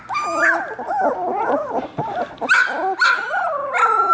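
Several young chocolate Labrador puppies whining and yelping together, overlapping high-pitched cries that rise and fall.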